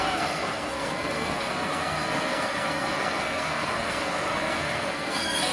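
Steady noise of road traffic and running engines, with a brief high squeal about five seconds in.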